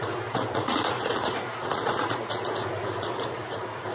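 Small irregular clicks and taps of tools and parts being handled on a workbench, over a steady low hum.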